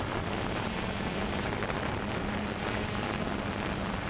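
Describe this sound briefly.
DJI Phantom 2 quadcopter's motors and propellers humming steadily, recorded by the camera on the drone itself, with wind rushing over the microphone.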